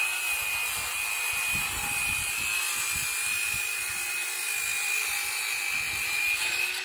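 Ryobi cordless circular saw spinning up with a quickly rising whine and crosscutting a 2x6 board, its pitch holding steady under load for about seven seconds, then winding down with a falling whine near the end.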